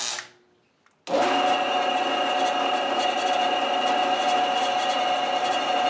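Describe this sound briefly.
A few knocks of steel stock.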